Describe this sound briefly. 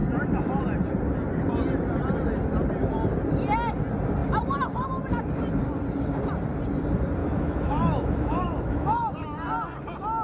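Vintage R1 subway car running through a tunnel.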